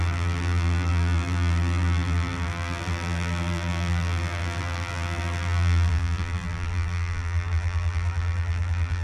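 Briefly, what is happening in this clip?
Moto Guzzi Griso 1200 8V's transverse 90-degree V-twin running at idle.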